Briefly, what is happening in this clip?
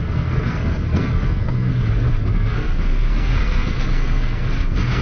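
Inside a car driving through a torrential downpour: a steady low rumble of engine and road with a hiss of heavy rain and wet tyres.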